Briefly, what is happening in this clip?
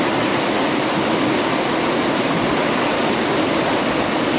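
Stream water flowing in a steady, even rush.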